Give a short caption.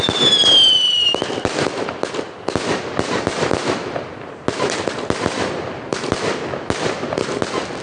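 Tropic TB62 firework firing. A long rushing hiss of launching shots comes first, broken by short pauses.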